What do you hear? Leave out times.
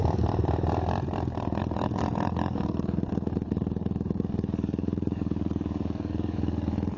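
Yamaha YFZ450 quad's single-cylinder four-stroke engine idling with a distinct beat of separate firing pulses.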